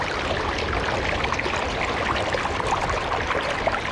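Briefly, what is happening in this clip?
Shallow stream water flowing and splashing over rocks and pebbles, a steady rushing babble.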